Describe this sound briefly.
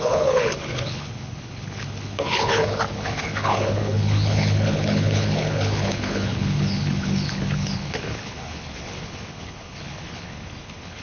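A metal spoon scraping brown sugar out of a metal bowl and stirring coconut milk in a metal wok, with scattered sharp clinks of spoon against metal and short scrapes, over a faint low hum.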